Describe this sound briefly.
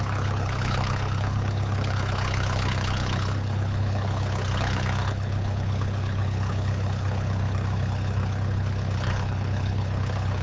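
A 45 hp utility tractor's diesel engine running steadily as the tractor is driven.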